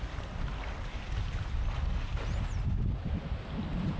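Wind buffeting the camera microphone: a low, gusting rumble that swells about three seconds in. A faint, brief high chirp sounds near the middle.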